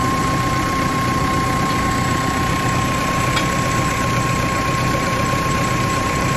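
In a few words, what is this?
tractor engine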